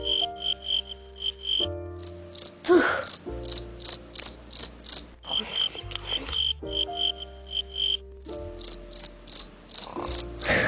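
Crickets chirping in a steady rhythm, about three chirps a second, the chirps switching between a lower and a higher pitch every second or two.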